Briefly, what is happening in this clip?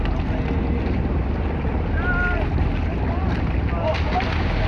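Steady low rumble of wind on the microphone over open sea, with water washing against the outrigger boat's hull.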